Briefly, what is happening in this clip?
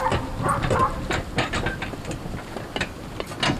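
Horse-drawn cart passing over grass.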